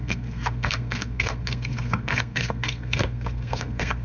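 A tarot deck being shuffled by hand: a quick, irregular run of card clicks and slaps, several a second.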